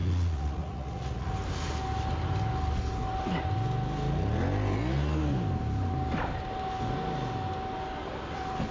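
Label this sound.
motorcycle engine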